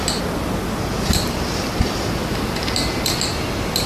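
A handful of faint, irregularly spaced clicks from a computer mouse as the 3D view is zoomed and turned, over a low room hiss.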